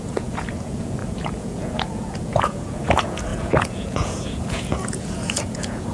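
Eating sounds: a child biting and chewing soft steamed rice cake, with small mouth clicks and smacks. A few sharper knocks come in the middle, the loudest about three and a half seconds in as a mug is set down on the table.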